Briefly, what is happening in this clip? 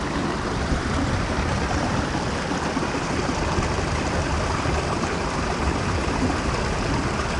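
Steady rush of a stream over rocks.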